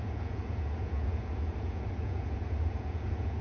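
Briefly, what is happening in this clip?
SRT Hitachi diesel-electric locomotive No. 4505 idling while standing, a steady deep rumble.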